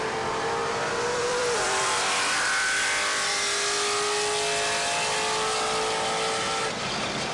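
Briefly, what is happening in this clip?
Mercedes CLS55 AMG's supercharged 5.5-litre V8 accelerating hard under full throttle, heard from inside the cabin.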